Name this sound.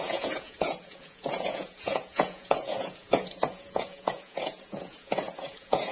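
stir-frying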